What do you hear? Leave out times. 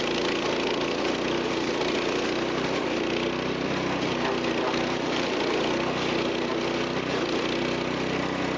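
Engine-driven stump grinder running steadily under load.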